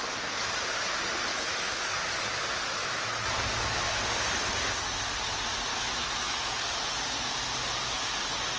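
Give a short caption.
H0-scale model trains running on the layout.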